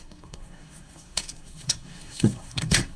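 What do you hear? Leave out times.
Light clicks and taps of hands handling fabric and tape on a light-box worktop.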